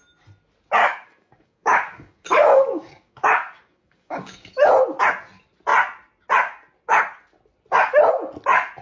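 A dog barking over and over: more than a dozen short barks, roughly one or two a second, with brief gaps between them.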